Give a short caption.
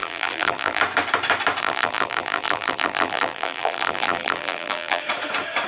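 Kitchen knife finely chopping pickled jalapeños on a wooden cutting board.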